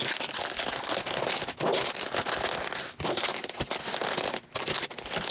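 Plastic packaging crinkling and rustling in irregular bursts as candy pouches are handled and packed into a plastic mailer bag.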